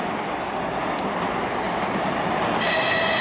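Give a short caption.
A long-distance passenger train hauled by a ChS2K electric locomotive passes through a station.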